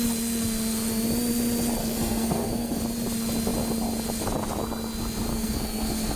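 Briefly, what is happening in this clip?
TBS Discovery quadcopter's electric motors and propellers running in flight, heard up close from the onboard camera as a steady, slightly wavering drone.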